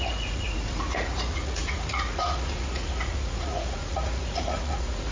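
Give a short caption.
Spatula scraping condensed cream of chicken soup out of a metal can into a glass bowl.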